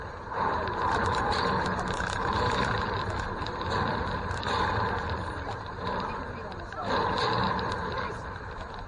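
Indistinct voices of people at a youth baseball game talking and calling out, rising and falling in uneven surges, with no clear words.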